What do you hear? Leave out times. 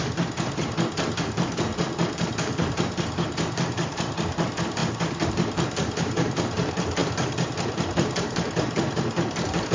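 CNY E900 computerised embroidery machine stitching out a design, its needle running in a fast, steady rhythm.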